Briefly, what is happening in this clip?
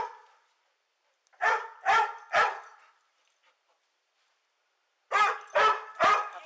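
A trained search dog barking sharply and loudly: about a dozen barks in three runs, with pauses between them. This is its alert at the spot under the child's bed.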